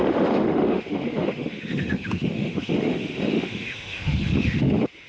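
A flock of brown chickens clucking and chattering continuously, many birds calling at once. A louder rumbling noise underneath cuts off about five seconds in, leaving the clucking on its own.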